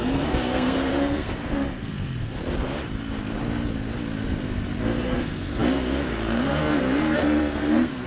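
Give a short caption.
KTM SX-F 250 single-cylinder four-stroke motocross engine, heard close up from the rider's helmet, revving up and dropping back continually through the gears and corners.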